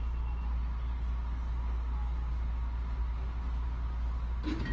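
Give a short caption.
Running noise heard inside a 221 series electric train: a steady low rumble from the wheels and motors.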